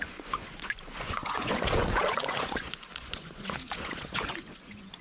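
Water splashing and sloshing as a hooked kokanee is brought to a landing net at the water's edge, with small clicks and knocks of tackle handling.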